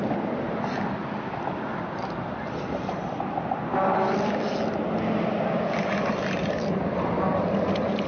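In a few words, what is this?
engine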